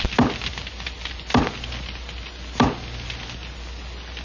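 Three sharp knocks of a wooden stick tapped on wooden floorboards, evenly spaced about a second and a quarter apart, walking it toward a set steel leg-hold trap. A loud burst starts right at the very end.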